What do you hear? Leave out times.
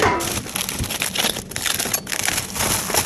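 Packaging crinkling and rustling as it is handled, in irregular bursts.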